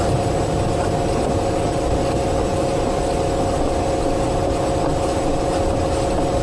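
Steady low mechanical hum with a few faint, scattered clicks as a perspex panel is pressed by hand onto its magnetic strip around a window frame.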